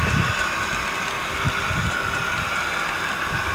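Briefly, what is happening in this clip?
Model railway freight train of flat wagons and a brake van running past, a steady mechanical whir of the wheels rolling on the track.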